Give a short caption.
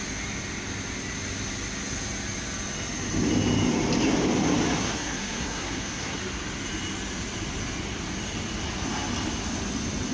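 Steady engine drone.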